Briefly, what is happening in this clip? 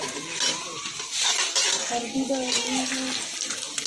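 Steel ladle scraping and clinking in a steel kadhai as chilli paste is stirred in hot oil.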